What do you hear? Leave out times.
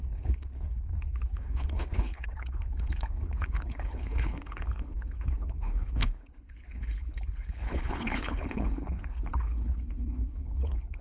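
Wind buffeting the microphone of an action camera mounted on a windfoil board, with water rushing and splashing against the board and many short knocks from the board and rig.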